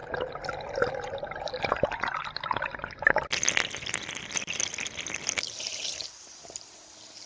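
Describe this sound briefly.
Clear plastic bottle being filled by hand under the surface of a stream: gurgling and bubbling as the water rushes in, with many small clicks and knocks.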